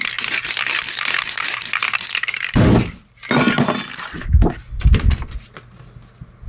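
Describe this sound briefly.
Aerosol spray-paint can hissing in several long bursts through a paper stencil, with paper crinkling and a few sharp knocks as the stencil sheet is handled and lifted off.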